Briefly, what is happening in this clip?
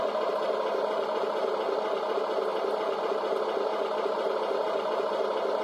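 RC engine sound module playing a simulated engine through a small speaker, following the transmitter's throttle.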